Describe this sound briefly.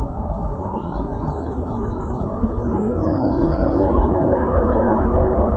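Boeing C-17A Globemaster III's four turbofan engines rumbling on approach to land, growing steadily louder as the aircraft nears. Birds chirp faintly over it.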